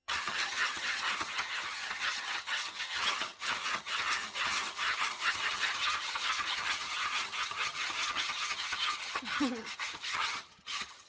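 Cat digging in a plastic litter box of pellet litter: rapid, continuous scratching and raking of the pellets, breaking off near the end.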